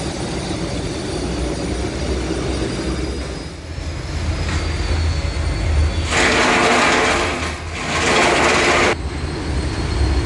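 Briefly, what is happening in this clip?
Heavy diesel vehicle engine running with a steady low rumble.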